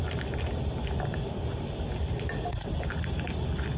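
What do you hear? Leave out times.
Toy poodle puppy eating from a stainless steel bowl: scattered small crunches and clicks of food and bowl over a steady low rumble.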